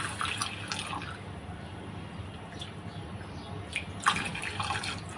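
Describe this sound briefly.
Milk heating in a ghee-greased frying pan, faintly bubbling and crackling.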